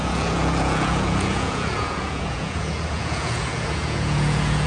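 Passing road traffic: a steady low engine hum that swells twice, about half a second in and again later on.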